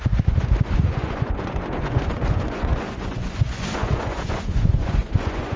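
Wind buffeting the microphone of a skier moving at speed, mixed with the hiss and scrape of skis carving on hard-packed groomed snow. A louder hiss of the skis comes about three and a half seconds in.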